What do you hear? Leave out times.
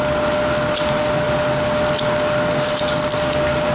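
A knife whittling a wooden carving: scattered short, sharp cuts and scrapes through the wood at irregular intervals, over a steady background hum with a clear held tone.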